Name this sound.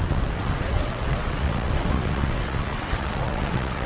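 wind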